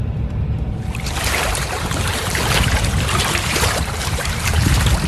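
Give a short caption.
Car on the move: a steady, loud, low rumble of engine and road noise.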